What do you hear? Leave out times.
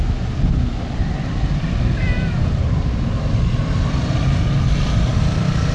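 Steady low outdoor rumble of wind and distant traffic.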